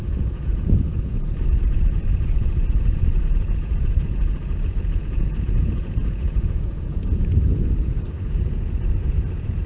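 Boat's outboard motor idling with a steady low rumble and a faint thin whine above it.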